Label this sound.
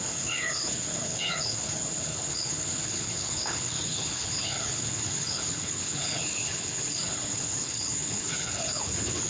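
kitten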